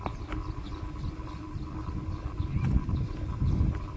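Wind rumbling on the microphone of a camera on the move, swelling about three seconds in, with scattered light knocks and rattles from the ride over the path.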